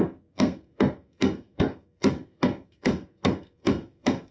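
Steady hammering on timber, about two and a half blows a second, each a sharp knock with a short ringing tail.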